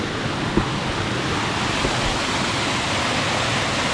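Waterfall close by: a steady, loud rush of falling water, with a light knock just under a second in.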